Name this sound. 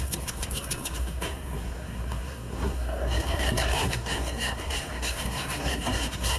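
whisk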